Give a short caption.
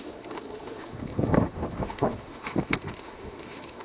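Irregular metallic clinks and knocks of a hand wrench and pipe extension being worked on a starter mounting bolt in a car's engine bay.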